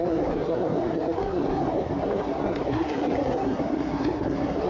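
Motorcycle engine running steadily while riding, under a rush of wind noise on the microphone.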